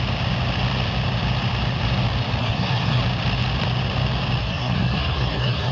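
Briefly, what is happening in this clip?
Avro Lancaster bomber's four Merlin V12 piston engines running steadily with the propellers turning, a deep steady drone.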